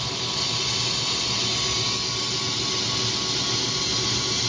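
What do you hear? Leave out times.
Turbine helicopter's engine and rotor running, a steady loud whine with engine noise, heard from inside the cockpit.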